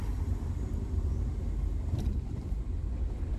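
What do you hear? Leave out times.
Steady low rumble of a car's engine and tyres on the road, heard from inside the moving car's cabin.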